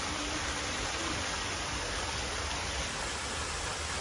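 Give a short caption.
Steady rushing noise of running water.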